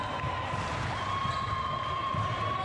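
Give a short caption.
Indoor youth basketball game echoing in a large gym: the ball bounces as it is dribbled, and players and spectators talk and call out.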